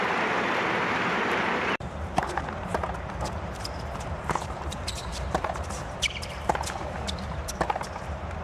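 Steady crowd noise cuts off abruptly about one and a half seconds in. A hard-court tennis rally follows: sharp strikes of racket on ball and the squeak of players' shoes on the court.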